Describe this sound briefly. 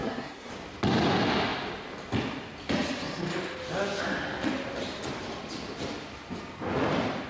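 Thumps of aikido practitioners landing on the dojo mat in throws and break-falls, several in all.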